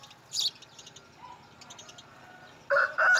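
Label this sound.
chicken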